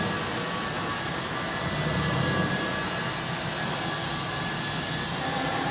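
Steady machine noise: a loud, even whirring hiss with a low hum under it and a few faint high whines, with no change in pitch or level.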